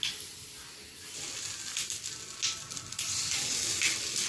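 Oil sizzling in a hot appe pan as semolina batter is spooned into its cavities. The hiss grows about a second in, with several short sharp pops and ticks scattered through it.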